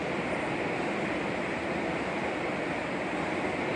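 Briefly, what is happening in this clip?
Heidelberg CD 102-6+L six-colour sheetfed offset press with coating unit running in production, a steady, even mechanical noise with no let-up.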